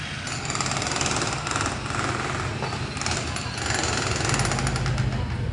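Jackhammer hammering rapidly in several bursts, breaking up concrete, with short pauses between bursts.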